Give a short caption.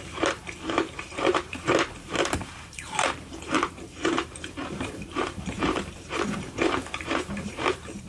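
Close-up crunching and chewing of dry baked edible clay.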